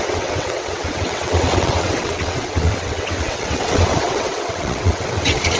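Wind buffeting the microphone: a steady, gusty rumble with hiss. Near the end comes a quick run of crackles as the plastic dip bottle is handled and pressed against the bait.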